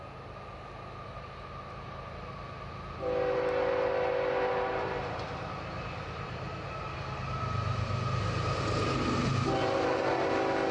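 CN freight train's lead GE diesel locomotive approaching, its engine rumble growing louder, and sounding its multi-chime horn twice: a blast of about two seconds starting about three seconds in, and a second blast starting near the end.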